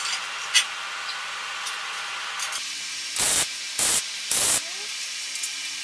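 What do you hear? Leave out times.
Arc welding on steel tube.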